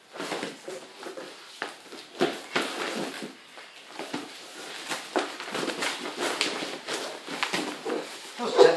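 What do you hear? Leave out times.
Bodies, hands and bare feet thumping and scuffling on foam grappling mats as two men wrestle, with irregular knocks.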